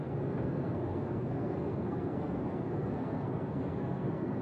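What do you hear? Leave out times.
Postojna Cave's electric tourist train running through the tunnels, heard from an open passenger car.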